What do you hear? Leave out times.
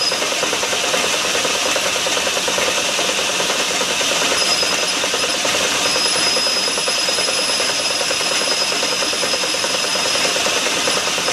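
Metal lathe running while a twist drill fed from the tailstock drills into the spinning workpiece, a pilot hole one size under 3/8 inch for a model steam engine cylinder. It makes a steady machining noise with a high whine that comes and goes.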